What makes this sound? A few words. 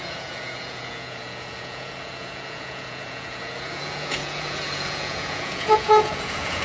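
diesel train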